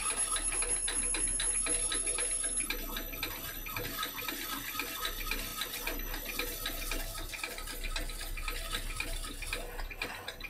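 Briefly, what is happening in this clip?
Fast, even ticking throughout.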